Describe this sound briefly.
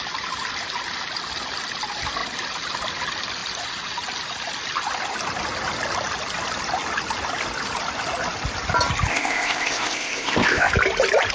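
Shallow stream running over rocks, a steady rush of water.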